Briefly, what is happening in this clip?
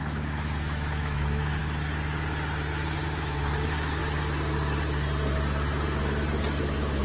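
Bulldozer's diesel engine running steadily at working revs.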